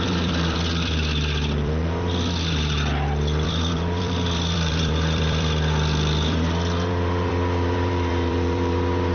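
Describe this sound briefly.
Ventrac tractor engine running hard to drive a KC220 stump grinder.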